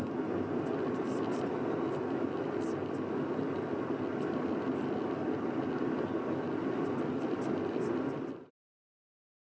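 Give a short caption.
Steady road noise inside a moving car's cabin: tyres on the highway and the engine running.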